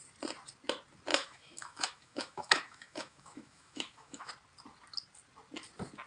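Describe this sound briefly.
Close-up chewing and crunching of sauced Korean fried chicken.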